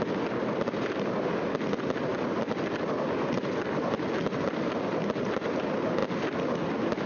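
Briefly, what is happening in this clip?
Fireworks display: aerial shells going off in a dense, near-continuous barrage of bangs, loud throughout with no pauses.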